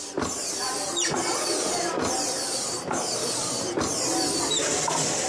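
A steady high hiss, broken by a short knock about once a second, in a regular rhythm.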